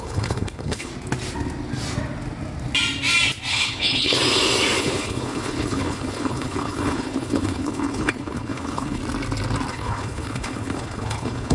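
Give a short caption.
A wood fire burning in the firebox of a wood-burning stove, crackling and popping over a steady low rumble of flames.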